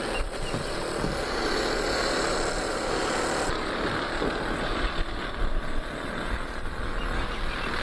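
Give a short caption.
Radio-controlled steam speed boat running at speed on the water, its big burner and steam plant making a loud, steady rushing noise.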